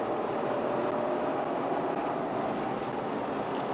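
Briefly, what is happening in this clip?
Car engine and tyre noise heard from inside the cabin while lapping a race track at speed, a steady running sound with the engine note shifting a little through the corners.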